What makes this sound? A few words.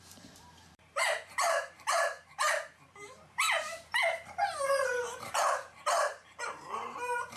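dog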